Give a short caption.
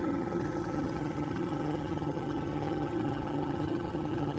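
Outboard motor running steadily at speed, driving a small fishing boat, with water rushing in the wake.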